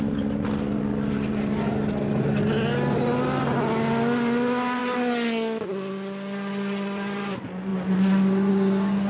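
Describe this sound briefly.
Hyundai i20 Coupe WRC rally car's turbocharged 1.6-litre four-cylinder engine accelerating hard at full throttle. The revs climb and drop sharply at each upshift, across several passes cut together.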